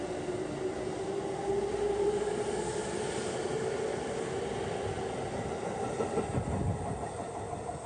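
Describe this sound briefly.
JR 205-series electric commuter train pulling out of the station and accelerating past: its motor whine rises steadily in pitch under the rumble of the wheels on the rails.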